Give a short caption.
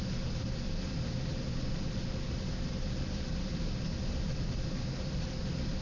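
Steady low rumble with a constant steady hum over it, picked up by a webcam's microphone in a room; no distinct events, only small swells in loudness.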